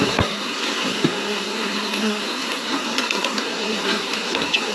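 Honeybees buzzing in a steady hum around an open hive, with a few short, light knocks and clicks scattered through.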